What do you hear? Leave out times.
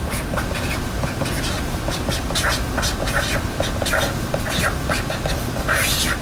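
Pen writing on a paper tanabata wish strip (tanzaku): faint, quick scratching strokes in short runs with pauses between them.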